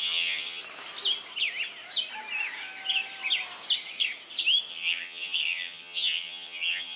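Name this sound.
birds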